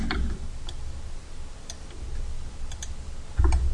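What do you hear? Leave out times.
Scattered light clicks from a computer mouse and keyboard, over a faint low hum.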